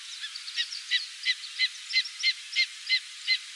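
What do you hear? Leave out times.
Greater spotted eagle calling.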